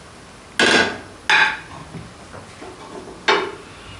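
Kitchenware clinking three times, each a sharp knock with a brief ring: two close together about half a second in, a third a couple of seconds later.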